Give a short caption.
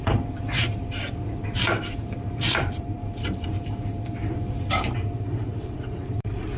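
Kitchen knife slicing an onion on a wooden cutting board.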